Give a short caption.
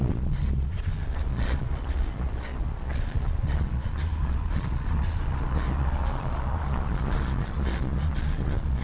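Wind buffeting the microphone of a camera carried on a run: a steady, loud low rumble with the runner's footfalls ticking through it.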